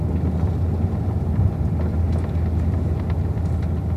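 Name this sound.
car engine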